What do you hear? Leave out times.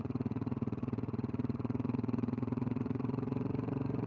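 A 2021 Husqvarna 701 Supermoto's single-cylinder engine, fitted with a Wings aftermarket exhaust, pulling the bike along a dirt trail.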